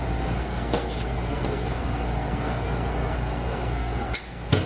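A steady low mechanical hum, with a few sharp clicks and knocks as a rubber hose and its fittings are handled; the hum dips briefly near the end.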